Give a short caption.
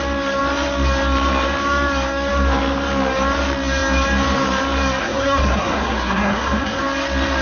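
XLPower Specter 700 Nitro RC helicopter's nitro (glow) engine and rotor running hard in flight: a steady high engine note that wavers slightly.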